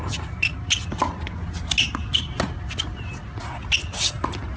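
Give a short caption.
Tennis balls being struck by rackets and bouncing on a hard court during a baseline rally.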